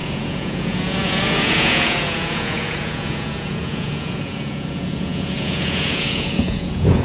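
Walkera V400D02 electric flybarless RC helicopter flying nose-down funnels: a steady high motor whine with the rotor whoosh swelling and fading as it swings around, about two seconds in and again near six seconds. A short thump near the end.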